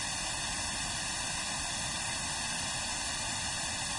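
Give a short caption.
Loud, steady hiss of television static.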